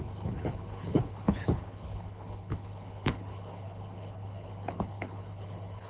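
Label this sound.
cat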